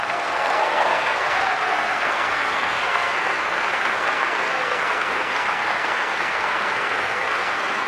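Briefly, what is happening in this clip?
Audience applause in a concert hall, breaking out straight after the orchestra's final chord and going on steadily as a dense, even clapping.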